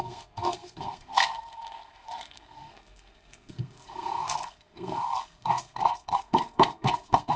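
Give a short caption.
A spray bottle spraying in a steady hiss with two brief breaks.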